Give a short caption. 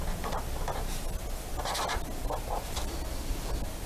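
Pen writing by hand on a paper sticky note: light, scratchy strokes.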